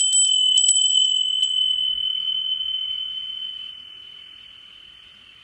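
Hanging bell-shaped wind chime (fūrin) clinking several times in quick succession, then one clear high ringing tone that slowly fades away.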